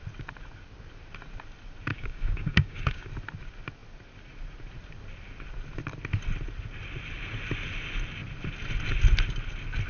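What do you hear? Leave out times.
Downhill mountain bike descending a rough dirt and stone trail: tyres rumbling over the ground, with frequent sharp knocks and rattles from the bike as it hits bumps.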